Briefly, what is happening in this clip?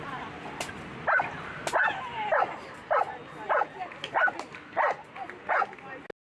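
A dog barking repeatedly: one sharp bark.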